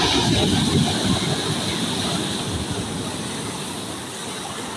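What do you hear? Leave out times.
Small sea waves breaking on a pebble beach and washing up over the stones, a steady surf noise.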